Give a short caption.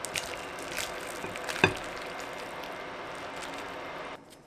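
Glassware and kitchen tableware clinking and knocking as a tall sundae glass is handled and filled with ice. The knocks come in scattered clusters.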